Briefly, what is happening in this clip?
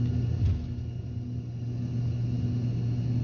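Passenger jet's engines heard from inside the cabin at takeoff power, a loud, steady drone.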